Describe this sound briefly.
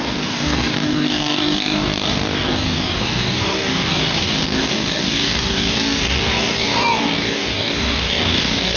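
Several small mini bike engines running past together, their pitch rising and falling as the riders throttle up and down.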